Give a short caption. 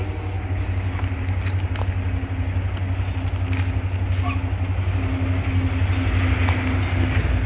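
Multi-note air horn of a CN EMD SD70M-2 diesel freight locomotive sounding for a grade crossing.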